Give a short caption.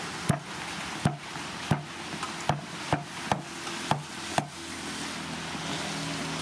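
A hand-forged steel kitchen axe (cleaver) chopping down onto a round wooden chopping board, cutting green stalks and a round green fruit.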